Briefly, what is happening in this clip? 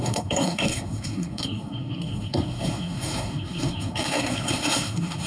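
Scattered clicks and knocks of small things handled on a tabletop: a glass jar and a small glass bowl set down, and metal tweezers tapping, with some paper rustling.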